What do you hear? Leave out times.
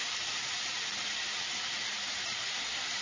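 Vegetables frying in hot oil in a pot, with a steady sizzle.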